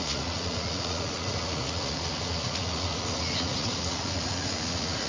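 1995 Tempstar SP80 gas furnace running steadily at full fire, its gas burners lit and its draft inducer fan and blower fan running, making an even, continuous machine noise.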